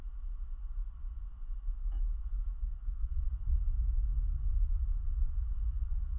Atkočiškės, Lithuania, abandoned swing
former children house and some abandoned metallic swings from soviet era. I placed contact mics on the chaind holding the chair. absolutelly windless evening. but still - the microphes are immersing us into this silence of the object that is no silent...LOW FREQUENCIES
August 2018